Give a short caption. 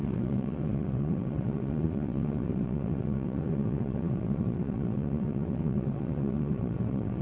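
Steady low drone of an airliner's cabin in flight: engine and airflow noise, even throughout.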